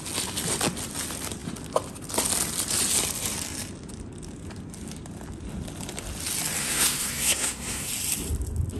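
Plastic wrapping crinkling and tearing as a cardboard grinder box is unwrapped and turned over, in three spells of rustling with a few light knocks. A low thump comes near the end as the box is set down.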